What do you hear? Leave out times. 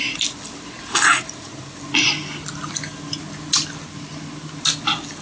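Close-up chewing of a breaded fried pickle dipped in sauce: irregular crunchy bites and wet mouth sounds, a few sharp crunches standing out.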